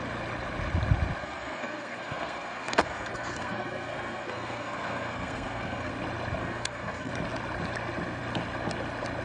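Steady rushing of a river flowing over rocks, with a low thump about half a second in and a short sharp click about two and a half seconds in.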